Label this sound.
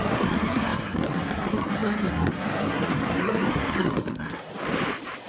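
wind noise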